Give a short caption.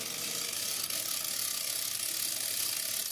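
Guardian retractable-cable horizontal lifeline being hand-cranked: its ratchet clicks steadily and fast as the steel wire is wound in and tensioned.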